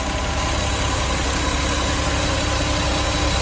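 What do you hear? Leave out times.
Toyota Supra's 2JZ-GTE twin-turbo 3.0-litre straight-six idling steadily, heard close up with the bonnet open.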